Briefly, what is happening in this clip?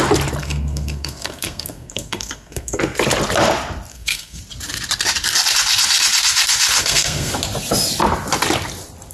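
Hand scraping and rubbing on a scooter's metal drum-brake backing plate, in uneven bursts of scratchy hiss, with scattered sharp clicks of metal.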